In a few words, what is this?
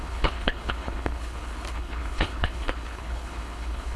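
revolver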